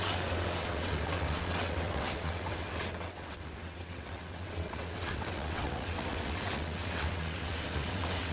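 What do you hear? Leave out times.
Freight wagons of a long train rolling past close by, a steady rumble and rattle of wheels on the rails over a constant low drone.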